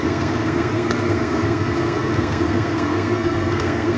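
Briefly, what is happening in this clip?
Steady low mechanical drone, with a few faint clinks of a metal spoon stirring sauce in a ceramic bowl.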